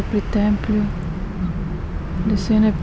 cemetery, shirakawa, tokyo - wooden sticks, moved by wind